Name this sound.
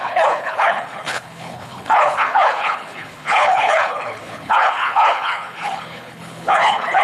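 dog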